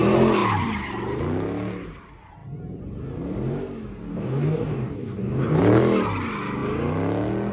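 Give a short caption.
Cars doing burnouts and donuts: engines revving up and down over and over, with tyres squealing and skidding on the pavement.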